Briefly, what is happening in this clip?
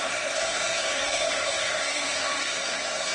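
A small air compressor's motor starts with a rising hum.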